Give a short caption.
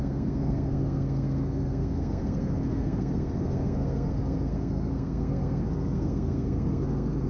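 A helicopter's engine and rotors, heard from inside the cabin in flight: a loud, steady drone with a low, even hum.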